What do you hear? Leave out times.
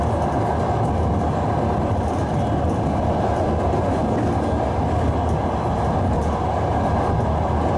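ED9E electric multiple unit running at speed, heard from inside a passenger car: a steady rumble of wheels on rails with an even hum.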